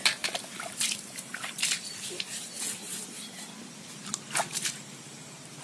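Small fish being washed by hand in a plastic bucket of water: irregular splashing and sloshing, with water spilling out onto a stone slab.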